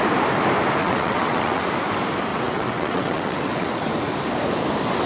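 Ocean wave surging over a flat rock shelf: a steady rush of surf and water washing across the rock, building again near the end.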